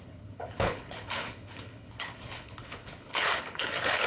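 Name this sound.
plastic bag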